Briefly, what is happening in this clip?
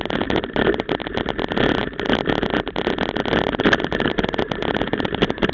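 Mountain bike ridden fast over a rough forest trail, heard from a camera on the bike or rider: constant rattling and knocking from the bumps, with tyre and wind noise.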